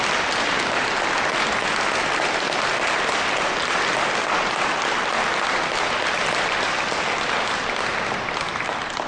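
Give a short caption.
Audience applauding.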